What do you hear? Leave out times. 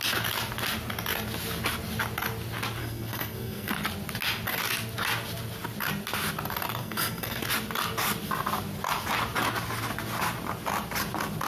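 Scissors snipping through thin colour paper: many short cuts in quick succession, with pauses as the sheet is turned.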